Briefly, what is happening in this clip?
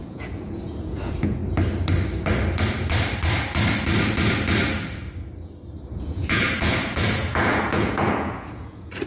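A steel hammer with a wooden handle driving wooden dowels into glued holes in wooden table slats.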